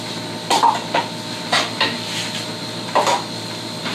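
Wooden spatula knocking and scraping against a wok as vegetables and kimchi are stirred. About five short knocks come at uneven gaps of roughly a second or less.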